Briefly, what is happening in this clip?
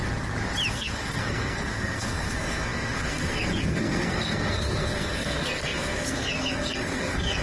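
Chicks peeping.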